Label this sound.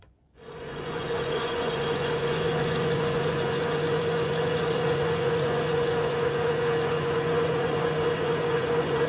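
milling machine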